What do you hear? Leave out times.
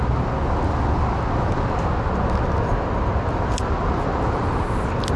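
Steady rumble of road traffic.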